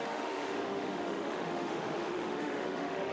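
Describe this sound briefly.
Engines of several dirt-track race trucks running at speed together, a loud, steady mix of engine notes.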